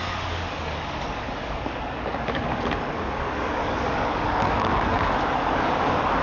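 Road traffic noise, with a car driving past close by and loudest about four to five seconds in.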